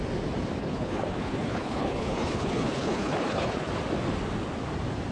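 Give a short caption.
Rough sea surf breaking and washing over shore rocks in a steady rush, with wind buffeting the microphone.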